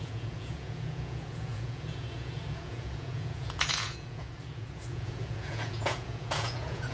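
A few short metallic clicks and taps from a steel pry tool and the phone's metal frame being handled, one about four seconds in and several more between six and seven seconds, over a steady low hum.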